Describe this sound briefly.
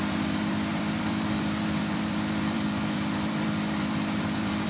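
Towed wood chipper's engine running at a steady constant speed with no load, a loud, even hum with steady overtones and no branches being fed through.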